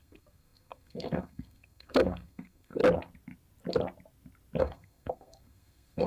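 Close-miked drinking through a straw: about seven wet gulps and swallows, roughly a second apart, with a short pause before the last two.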